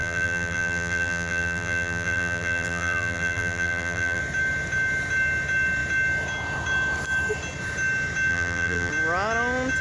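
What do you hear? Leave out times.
Freight train boxcars rolling past, wheels rumbling with a regular rhythmic beat over the rail joints, under a steady high-pitched ringing tone.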